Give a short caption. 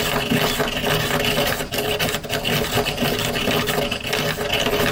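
1970s Soviet hand-cranked pencil sharpener shaving a pencil as its crank is turned, a steady scraping grind of the cutter on wood and graphite.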